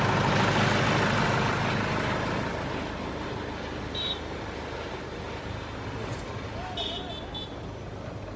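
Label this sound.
concrete pump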